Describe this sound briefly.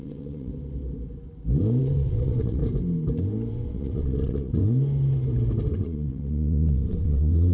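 BMW E36 coupe's exhaust as the engine is blipped repeatedly, the pitch rising and falling with each rev. For the first part it breathes through the stock muffler.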